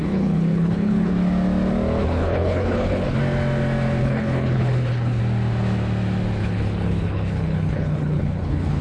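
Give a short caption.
Yamaha MT naked motorcycle engine on the road, its revs rising and falling again and again through the bends.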